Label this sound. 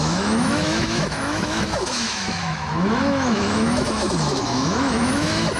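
drift car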